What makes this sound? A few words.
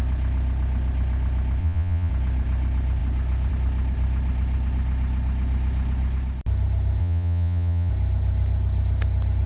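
engine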